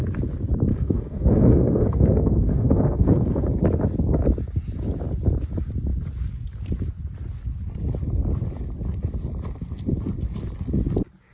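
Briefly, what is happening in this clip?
Wind buffeting the camera's microphone.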